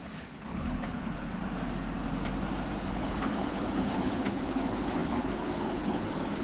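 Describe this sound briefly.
Diesel engines of a JCB 3DX backhoe loader and a dump truck running steadily at idle-to-working speed.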